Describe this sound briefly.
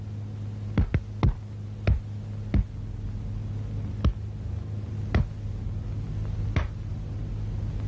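Old film soundtrack noise between narration.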